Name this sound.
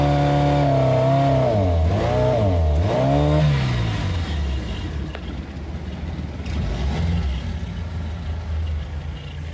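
boat engine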